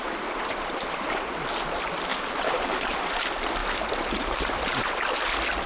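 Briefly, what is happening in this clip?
Shallow rocky creek flowing over stones, a steady rush of water.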